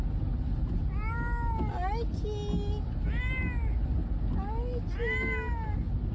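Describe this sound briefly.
Orange tabby cat meowing from inside a pet carrier.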